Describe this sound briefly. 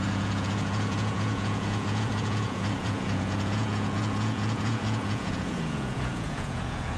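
12-valve diesel engine with a P-pump pulling the rat rod under way.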